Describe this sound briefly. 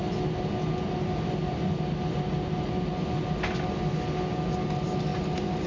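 Steady cabin noise of an Airbus A320 with its engines running, an even rumble carrying several steady hum tones, with a few faint clicks.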